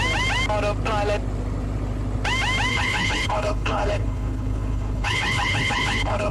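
MD-80-style autopilot disconnect warning in a Diamond DA40 cockpit, signalling that the autopilot has been disconnected: a quick run of about five rising whoops, then a recorded voice saying "autopilot". The cycle repeats three times, about three seconds apart, over the steady drone of the engine and propeller.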